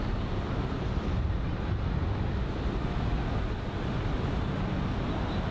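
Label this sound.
traffic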